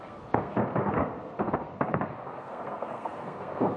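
Fireworks shells bursting in the distance: a run of sudden booms from about half a second to two seconds in, then another cluster near the end, with a rumble carrying on between the bangs.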